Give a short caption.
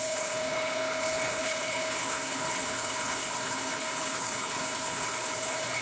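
Turbocharger-based homemade gas turbine jet engine running, a steady whine over a loud rush of air and combustion.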